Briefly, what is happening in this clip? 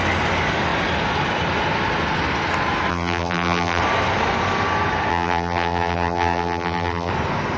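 Steady traffic noise of vehicles driving through floodwater on a road: engines and the continuous wash of water under the wheels.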